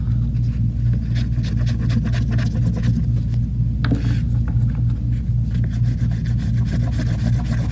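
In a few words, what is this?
oil pastel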